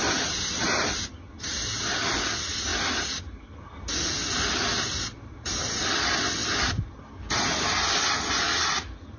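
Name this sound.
airbrush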